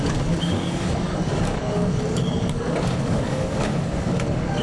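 R42 subway car running on elevated track, heard from inside the front car. Wheels click over rail joints a number of times, with short high squeals on the curve, and a low whine rises slowly as the train picks up speed.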